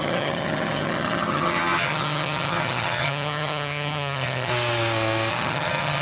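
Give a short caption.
Two-stroke chainsaw carving into a large ash trunk.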